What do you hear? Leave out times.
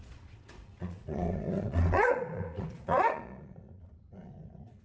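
Dog growling low.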